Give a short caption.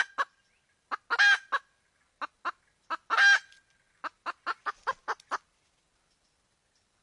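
Red junglefowl hen calling for a rooster.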